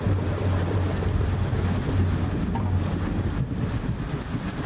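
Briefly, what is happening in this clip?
Heavy rain falling steadily in a thunderstorm, a dense even downpour, with a low rumble of thunder underneath that swells and fades several times.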